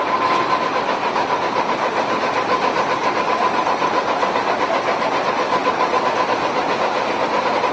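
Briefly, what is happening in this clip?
Heavy truck engines running steadily.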